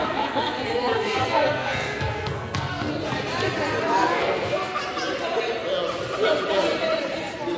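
Indistinct chatter of several adults and small children talking over one another, echoing in a large gymnasium.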